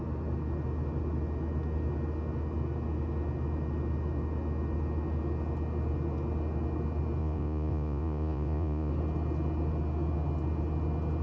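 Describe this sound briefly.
Cabin noise inside a Boeing 737-900ER climbing after takeoff: the CFM56-7B turbofans and the rushing air make a steady low drone, with a few faint, steady whining tones above it.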